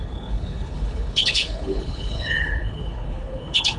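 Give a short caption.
House sparrows chirping: three short, sharp chirps.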